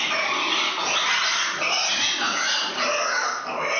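A weaner piglet of about 14 kg squealing loudly and without a break as it is picked up and held, starting about a third of half a second in.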